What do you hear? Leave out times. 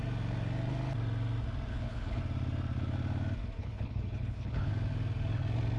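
Twin-cylinder adventure motorcycle engine pulling up a dirt track, its note rising and falling with the throttle.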